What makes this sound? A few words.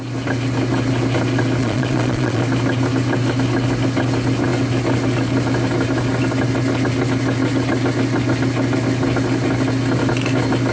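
metal lathe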